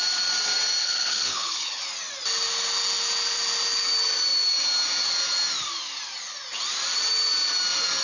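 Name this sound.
power tool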